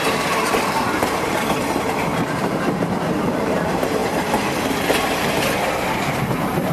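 Railroad cars' steel wheels and trucks rolling along the track directly overhead, a steady rumble and clatter of wheels on rail, with a sharp click about five seconds in.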